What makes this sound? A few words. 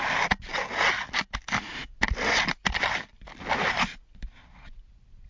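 fishing reel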